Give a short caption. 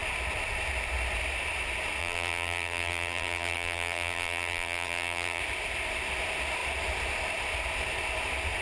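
Steady rush of wind and road noise from a camera on the bonnet of a Mercedes driven at speed, with a low buffeting rumble on the microphone. No rise or fall of engine revs stands out.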